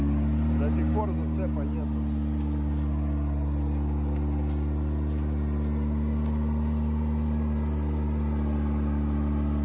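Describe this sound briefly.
Engine of a modified UAZ off-roader labouring under heavy load as it ploughs through deep mud.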